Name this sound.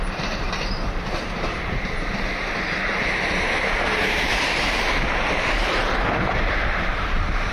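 train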